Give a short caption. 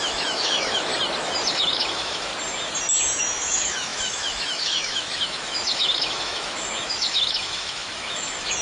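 Ambient soundtrack of high tinkling chimes and many quick chirps running without a break.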